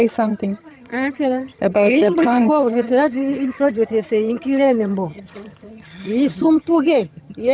Sebungwe River Mouth, Binga, Zimbabwe - We are the Tuligwasye Women...
the chairlady of the women's group Tuligwasye thanks Zubo and other supporters, one of the women members joins in saying with more seeds and more water... they would even work harder...!